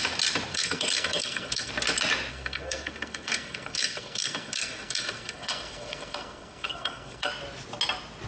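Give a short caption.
Hand ratchet wrench clicking as the bolts of a car's rear engine mount are undone: quick, even runs of clicks broken by short pauses while the ratchet is reset on the bolts.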